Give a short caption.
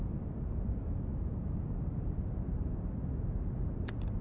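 A steady low rumbling noise runs throughout.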